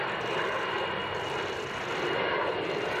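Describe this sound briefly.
Kawasaki C-1 twin-turbofan military transport flying past, a steady loud engine rush with a high whine that slowly sinks in pitch.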